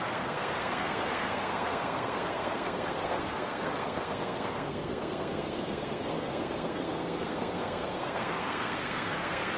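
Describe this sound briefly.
Steady loud rush of wind buffeting the microphone on an open Caterham Seven R300 at track speed, with the car's engine note faintly underneath.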